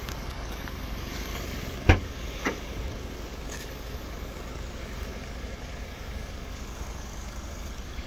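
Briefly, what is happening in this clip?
Steady low hum of the Kia Morning van's engine idling, heard from inside its cargo area, broken by a few sharp knocks.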